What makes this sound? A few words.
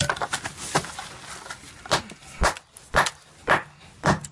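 hammer on stone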